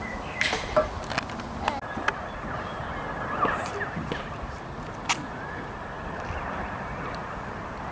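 Minigolf putters striking balls and balls knocking on the lanes and obstacles: a string of sharp, irregularly spaced clicks, the loudest cluster about half a second in and a single sharp click about five seconds in, over faint background noise.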